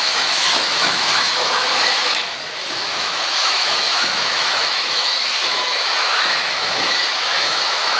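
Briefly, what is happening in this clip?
Several electric RC off-road buggies racing: a steady high-pitched motor whine mixed with tyre noise.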